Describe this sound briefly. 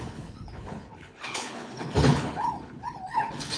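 Metal livestock squeeze chute rattling and clanking.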